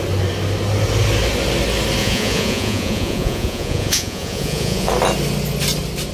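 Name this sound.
liquid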